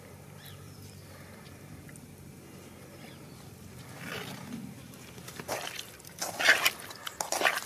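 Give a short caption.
A hand working raw chicken pieces in a steel pan.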